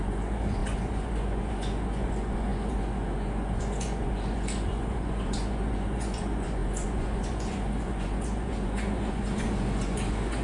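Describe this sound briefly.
Two people eating pani puri and egg rolls: faint scattered crunches, clicks and chewing as puri shells are cracked and bitten and rolls are bitten, over a steady low electrical hum.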